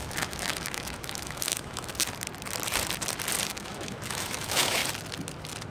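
A clear plastic packet crinkling and rustling as a folded cloth string bag is worked out of it by hand: irregular crackles throughout, loudest about four and a half seconds in.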